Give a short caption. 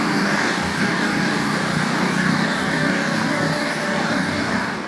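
Argo 8x8 amphibious ATV engine running steadily.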